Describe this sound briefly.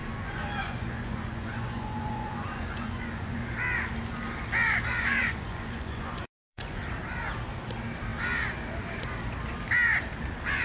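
House crows cawing on and off, in single calls and short runs.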